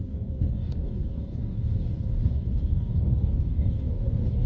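Steady low rumble of a car driving along a wet street, heard from inside the cabin.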